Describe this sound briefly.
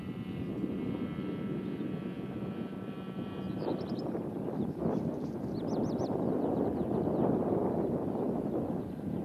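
The electric motor and propeller of a quarter-scale RC Piper J-3 Cub tow plane run at full power through an aerotow takeoff and climb.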